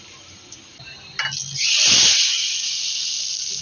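Hot-oil tadka of garlic and dried red chillies poured into a pot of boiled toor dal: a short knock, then a sudden loud sizzle about two seconds in that slowly dies down to a steady hiss. Before it, faint frying hiss of the oil.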